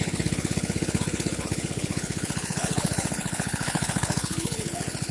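Small engine running at a steady speed, with a fast, even beat.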